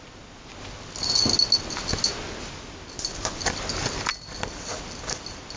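Yorkshire terrier puppy giving short, high-pitched yaps and little barks: a quick run of them about half a second in, then scattered single ones, the sharpest near four seconds in.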